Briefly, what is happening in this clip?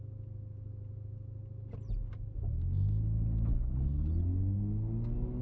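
1985 Mazda RX-7 GSL-SE's 13B rotary engine idling steadily, heard from inside the cabin.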